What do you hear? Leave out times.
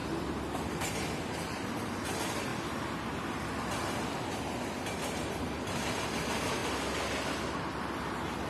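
City road traffic: a steady hum of passing cars, buses and scooters.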